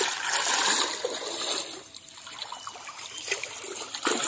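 Shallow muddy pond water sloshing and trickling as people wade through it, louder in the first two seconds, with a short sharp sound near the end.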